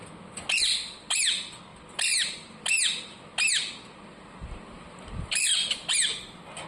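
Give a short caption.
Indian ringneck parrot (rose-ringed parakeet) squawking.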